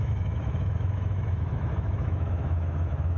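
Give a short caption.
Honda CL500's parallel-twin engine running at low, fairly steady revs while the motorcycle is ridden slowly, heard close from a camera mounted on the bike.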